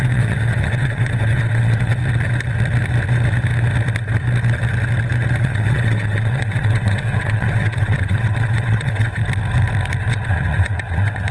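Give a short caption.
Superkart's two-stroke engine running at steady low revs at pit-lane speed, its note holding almost level, with wind and spray noise over it.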